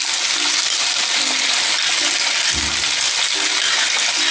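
Pasta and potato soup boiling in a stainless steel pot on a gas burner, a steady crackling hiss of bubbling with small pops. A spoon stirs through the thick soup near the end.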